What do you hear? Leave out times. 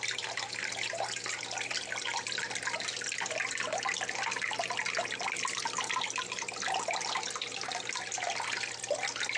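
Aquarium water bubbling and trickling in a goldfish tank: a dense, even crackle of small splashes over a steady low hum.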